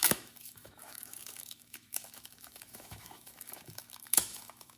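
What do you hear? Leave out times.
Packaging of an NBA Hoops trading-card blaster box being torn open and handled, with tearing and crinkling in irregular bursts and a few sharp snaps.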